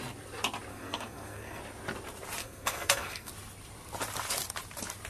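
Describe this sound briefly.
Scattered clicks, knocks and rustles of someone moving about a parked truck's open cab.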